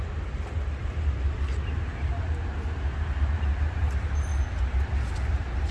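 Steady low rumble with an even hiss of outdoor background noise, and no distinct event standing out.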